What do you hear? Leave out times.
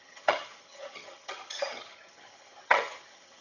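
Ceramic pottery being handled on a table.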